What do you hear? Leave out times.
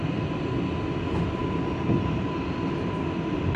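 Interior of a New York City 7 train subway car in motion: a continuous rumble and rail noise.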